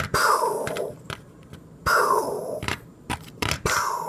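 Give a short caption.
Small LEGO brick build being knocked and slid on a hard tabletop as it is turned by hand.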